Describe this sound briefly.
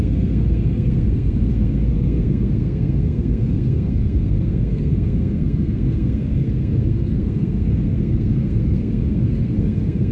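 Steady low drone of a Boeing 737-800 in flight, heard inside the passenger cabin: the CFM56 engines and the airflow over the fuselage.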